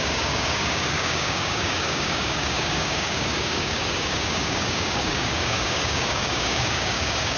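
Waterfall cascading down a rock face into a pool: a steady, even rush of falling water.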